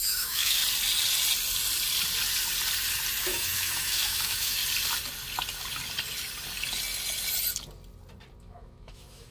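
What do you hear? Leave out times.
A single knock.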